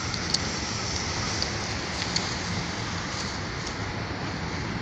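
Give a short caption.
Steady outdoor rush of wind and distant traffic.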